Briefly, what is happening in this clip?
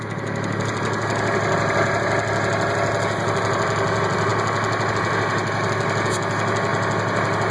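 Kubota compact tractor's diesel engine running steadily while its front loader pushes through deep snow, heard up close from the operator's seat.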